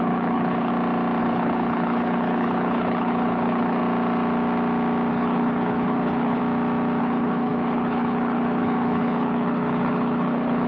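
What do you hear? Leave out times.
Honda Valkyrie's flat-six engine running steadily under way through its Cobra six-into-six exhaust pipes.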